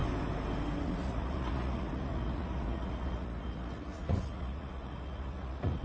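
Heavy truck's diesel engine running steadily, heard from inside the cab as the truck is driven, with a few short knocks in the second half.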